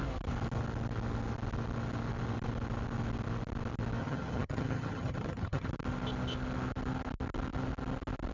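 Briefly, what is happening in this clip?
Motorcycle engine running steadily at highway cruising speed, above 100 km/h.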